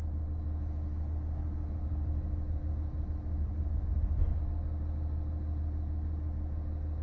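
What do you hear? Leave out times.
KiHa 48 500-series diesel railcar heard from on board while running: a steady low engine drone and rumble.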